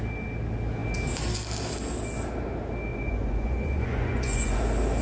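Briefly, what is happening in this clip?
Steady hum of idling welding equipment.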